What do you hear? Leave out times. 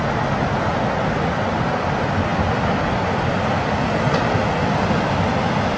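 Tsunami floodwater rushing through streets and trees: a loud, steady rush of water noise that does not let up.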